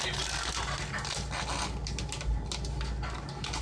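Plastic package of hard salami crinkling and crackling as it is handled, an irregular run of small clicks and rustles.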